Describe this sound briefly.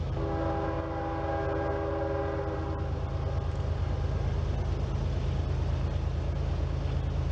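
Diesel freight train.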